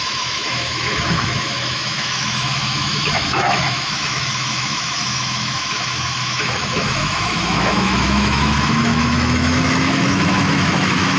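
Garbage truck's diesel engine running along the street, then pulling away about seven and a half seconds in, its note rising slowly as it gets louder. A single short knock about three and a half seconds in.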